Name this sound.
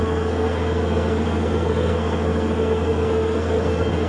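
boat engine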